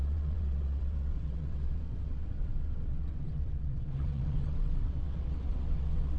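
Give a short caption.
The rear-mounted Triumph Herald 1147 cc four-cylinder engine of a 1962 Amphicar 770, heard from inside the cabin while the car is driving, running with a steady low drone.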